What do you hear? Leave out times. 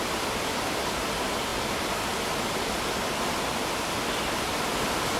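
A forest river stream rushing steadily over rocks.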